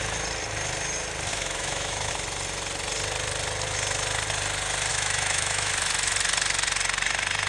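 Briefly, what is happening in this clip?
Argo six-wheel-drive amphibious ATV's engine running steadily as it drives through mud.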